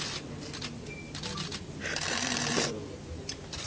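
Camera shutters clicking in rapid bursts, densest about two to three seconds in.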